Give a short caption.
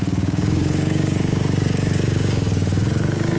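Custom big scooter's engine running, steady with a slight waver in pitch.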